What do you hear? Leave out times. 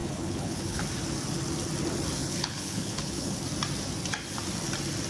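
Tomato wedges sizzling in hot mustard oil with spices in a stainless steel pan, stirred with a metal spoon that clicks against the pan a few times. A steady low rumble runs underneath.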